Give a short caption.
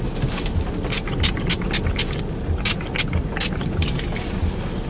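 Steady low road rumble inside a moving car's cabin, with scattered sharp clicks and light rattling of small objects being handled.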